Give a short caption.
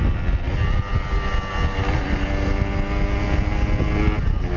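Yamaha RX-King's single-cylinder two-stroke engine running under way, its pitch holding, climbing and dropping with throttle and gear changes. Heavy wind rumble on the microphone underneath.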